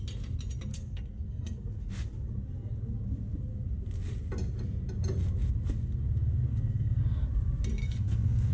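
Low, steady rumble of an idling engine that grows louder over the last few seconds, with scattered light metallic clinks and taps.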